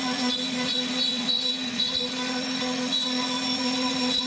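CNC router spindle running at speed while its carving bit cuts a relief border into a wooden board: a steady whine made of several held tones over the rasp of the cutter in the wood, with small flickers in level as the bit moves.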